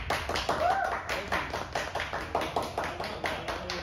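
A small audience clapping, starting suddenly at the end of a live jazz tune, with a voice calling out about a second in.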